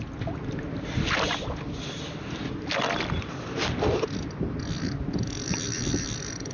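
Spinning reel and rod worked while fighting a hooked carp: scattered clicks and knocks of handling, then a short run of rapid high-pitched ticking near the end as the reel's drag gives line to the pulling fish.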